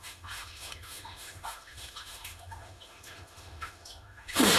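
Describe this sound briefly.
Water splashing and dripping onto a concrete floor as a wet dog is washed by hand, in a run of small drips and splashes.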